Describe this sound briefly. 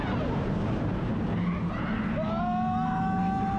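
Wind and ride noise rushing over the camera on the Cheetah Hunt launch coaster, a steady heavy rumble, with riders screaming.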